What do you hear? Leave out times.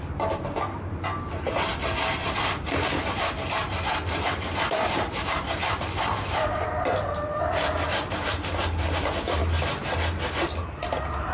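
Hand food preparation of ground meat and grated onion: long runs of rapid rubbing and scraping, with a few sharp knocks.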